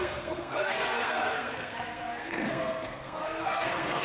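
Indistinct voices of a group of people talking in a large, echoing sports hall, with one short sharp knock about two and a half seconds in.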